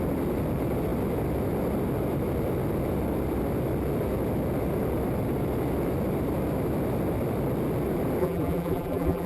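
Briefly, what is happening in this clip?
Waco open-cockpit biplane in level flight: the radial engine and propeller running steadily, mixed with heavy wind rush over the outside-mounted microphone, a constant dense noise with no change in pitch.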